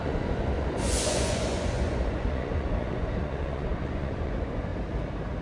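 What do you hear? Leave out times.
New York City Subway A train of R46 cars pulling out of the station.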